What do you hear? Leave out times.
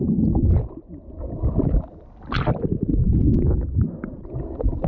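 Pool water heard underwater.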